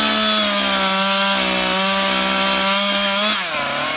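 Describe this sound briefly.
Chainsaw running at full throttle with a steady high whine.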